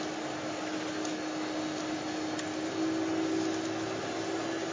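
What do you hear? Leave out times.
Inside the cabin of a Boeing 747-400 during taxi: a steady whine from its GE CF6-80C2 turbofan engines at low power over a constant hiss of airflow and cabin noise.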